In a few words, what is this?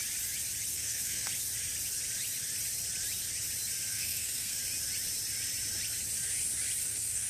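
cicadas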